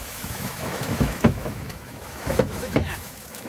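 A large Pacific halibut thrashing at the surface against a boat's hull, throwing up water in several irregular splashes and slaps, with wind on the microphone.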